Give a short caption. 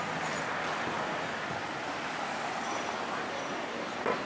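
Street traffic ambience: car engines running slowly nearby with a low steady hum, under a general wash of street noise.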